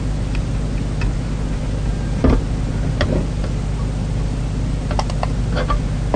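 Scattered light clicks and taps from handling test-probe clips and a handheld plastic Peak Atlas component analyser during a diode check, over a faint steady low hum. One louder knock comes about two seconds in, and a quick run of clicks comes around four and a half to five and a half seconds in.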